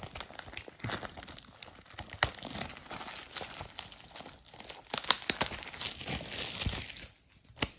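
Plastic shrink wrap being peeled and crumpled off a Blu-ray case, crackling for about eight seconds, then a single click.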